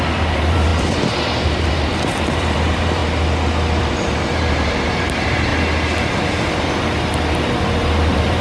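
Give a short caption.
Trains running in a station trainshed: a steady low rumble.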